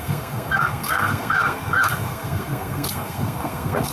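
A crow cawing four times in quick succession, the caws about half a second apart. A faint regular tick about once a second sounds underneath.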